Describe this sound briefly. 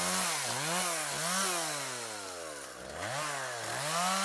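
Two-stroke chainsaw limbing a felled tree trunk.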